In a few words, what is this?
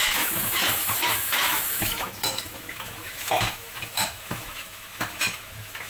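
frying pan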